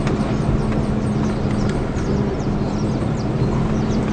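A car driving along from inside the cabin: a steady engine hum over low tyre and road rumble, with many quick, high chirps from birds outside.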